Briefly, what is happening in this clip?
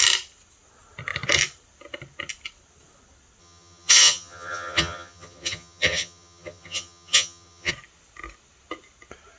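Small sharp clicks and metallic taps from a brass lock cylinder being taken apart by hand: tweezers, pins and springs clicking against the cylinder and the pin tray. The clicks are irregular, with about half a dozen louder ones spread through.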